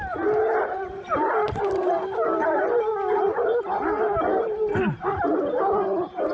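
A pack of Gascon Saintongeois hounds baying together, several voices overlapping without pause, as they run on the scent of a wild boar.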